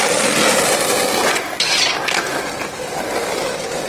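Skateboard wheels rolling steadily, with a few sharp knocks about two seconds in.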